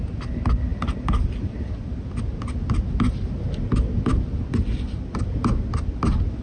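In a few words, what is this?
colored pencil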